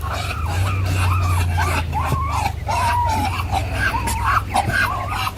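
Long-haired tabby cat purring as it is stroked: a low, steady hum that fades out about halfway through. Over it come many short, wavering calls from chickens.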